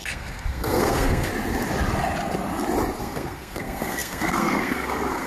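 Skateboard wheels rolling on the concrete of a skate bowl, a steady rumble that starts about half a second in, with one sharp clack near the end.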